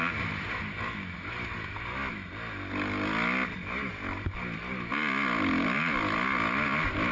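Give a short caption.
Motocross bike engine heard from the rider's helmet, revving up and dropping back again and again as the throttle is opened and shut through the gears on a sand track. A steady rush of wind runs underneath.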